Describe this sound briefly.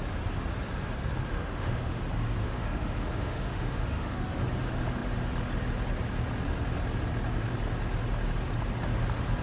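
Steady city road traffic: cars and heavier vehicles passing with a continuous engine and tyre rumble.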